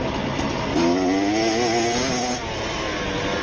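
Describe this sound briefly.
KTM 250 dirt bike engine under way, its pitch rising and falling with the throttle, over a steady noisy rush.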